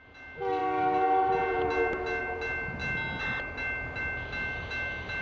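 Locomotive multi-chime air horn sounding one blast of about two seconds, starting just under half a second in. Afterwards a few high steady tones carry on under a regular pulsing beat.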